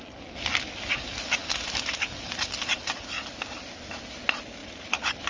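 A metal spoon stirring chilli and rice in a metal camping pan on a gas stove. From about half a second in it gives irregular scrapes and clinks against the pan, over a steady sizzling hiss from the hot food.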